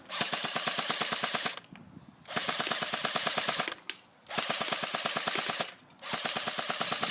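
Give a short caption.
Airsoft SCAR-H replica firing full-auto.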